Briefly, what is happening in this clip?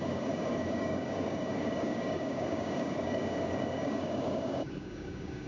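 Jet airliner cabin noise at a window seat.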